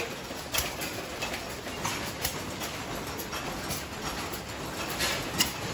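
Antique stationary engines running in an exhibit barn: a steady mechanical clatter with irregular knocks and pops.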